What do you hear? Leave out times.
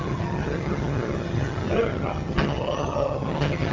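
Haunted-house dark ride in motion: the ride car rumbles steadily along its track while several sharp bangs go off, with voices and a wailing, rising-and-falling tone mixed in.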